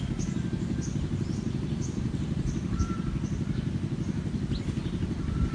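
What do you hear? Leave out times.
Birds calling.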